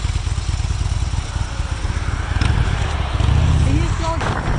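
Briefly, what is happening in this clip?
Harley-Davidson Super Glide V-twin motorcycle engine running at low speed.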